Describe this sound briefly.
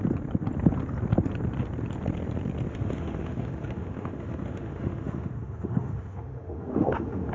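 Wind buffeting an action camera's microphone on a bicycle riding fast on a paved road, over a steady rush of tyre and road noise.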